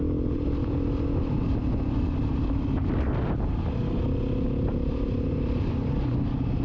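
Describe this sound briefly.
Motor vehicle engine running steadily at cruising speed, its pitch shifting slightly now and then, over constant wind and road noise.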